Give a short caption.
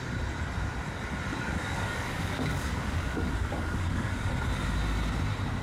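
A large engine running with a steady low rumble and a faint steady whine.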